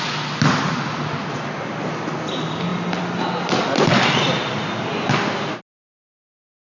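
Volleyball smacks in an echoing gym: about five sharp hits spaced irregularly, the loudest about four seconds in. The sound then cuts off to silence near the end.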